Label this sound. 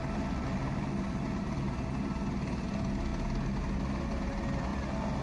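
helicopter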